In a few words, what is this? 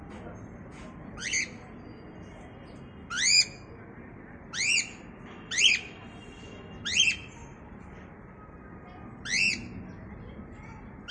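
cockatiel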